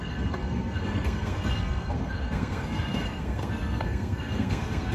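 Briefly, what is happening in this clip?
San Diego MTS light-rail trolley rolling past the platform.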